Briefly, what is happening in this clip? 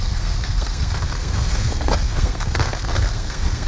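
Wind buffeting the camera's microphone as a continuous rumble, over the hiss and scraping of skis sliding up a snowy drag-lift track.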